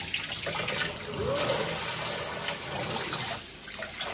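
Kitchen faucet's pull-down sprayer running, spraying water over a wet puppy's coat in a stainless steel sink: a steady rush of spray that eases briefly about three and a half seconds in.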